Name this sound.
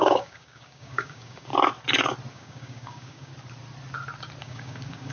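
monkey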